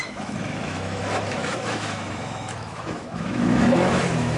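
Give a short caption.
Golf cart engine running and revving up in two surges as the cart drives over dirt, with a steadier run in between.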